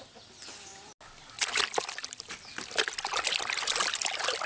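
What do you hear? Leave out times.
A knife scraping and cutting through bitter gourd as it is hollowed out.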